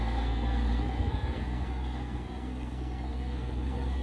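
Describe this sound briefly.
A heavy sugarcane truck approaching, with its engine noise building.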